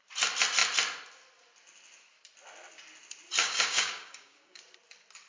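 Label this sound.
airsoft gun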